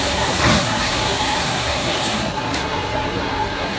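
Steady hum and rumble inside a Sydney Trains Tangara carriage, with a faint steady tone over it and a single sharp knock just under a second in.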